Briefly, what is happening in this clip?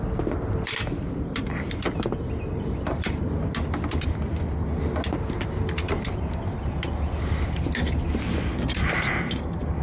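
Scattered, irregular metallic clicks and clinks from a long breaker bar and socket extension working the cylinder head bolts of a Detroit Diesel Series 60 12.7 engine, over a steady low rumble.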